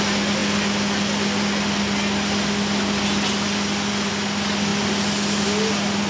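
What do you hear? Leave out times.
Borewell drilling rig's engine running steadily with a strong low hum, over a continuous rush and splash of muddy water being blown up out of the borehole.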